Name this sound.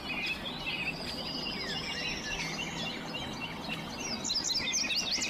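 songbird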